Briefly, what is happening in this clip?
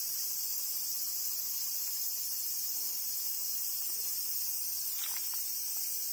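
Cicadas calling in a steady, continuous high-pitched chorus, with two faint short clicks late on.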